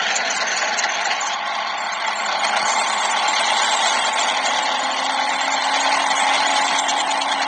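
An engine running steadily at idle, with a low steady hum joining about halfway through.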